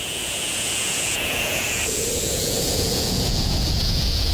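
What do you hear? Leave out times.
Cinematic whoosh-and-rumble riser for a zoom effect: a hissing, wind-like swell that grows steadily louder.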